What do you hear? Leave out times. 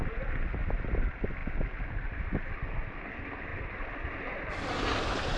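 Steady rush of water flowing into the water slide's tube.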